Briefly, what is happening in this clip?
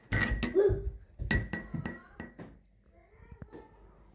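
Steel pestle pounding blackberry chutney in a stainless steel mortar: a quick run of metal-on-metal clinks with a bright ringing tone.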